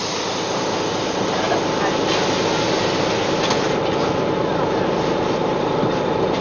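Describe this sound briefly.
Inside a Scania CN94UA OmniCity articulated city bus: a steady engine and cabin drone.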